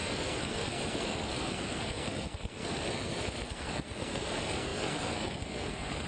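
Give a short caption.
Loud, steady wind rush over the microphone of a camera on a moving motorcycle, with a few brief dips now and then.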